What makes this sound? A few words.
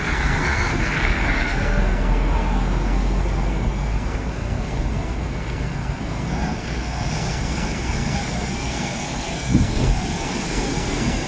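ocean waves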